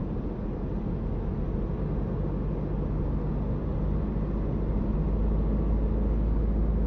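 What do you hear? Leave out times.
Car cabin noise while driving: a steady low engine and road-tyre rumble heard from inside the car.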